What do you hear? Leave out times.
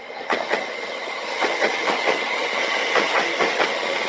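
Class 720 Aventra electric multiple unit passing at speed, its wheels clicking rapidly and repeatedly over rail joints above a steady rushing noise.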